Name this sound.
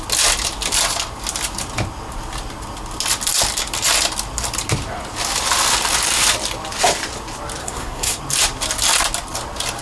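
foil wrapper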